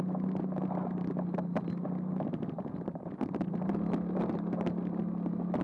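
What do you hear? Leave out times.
Small motorcycle's engine running steadily while riding a rutted sandy dirt track.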